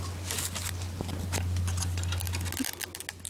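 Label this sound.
rustling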